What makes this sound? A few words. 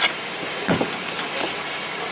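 clicks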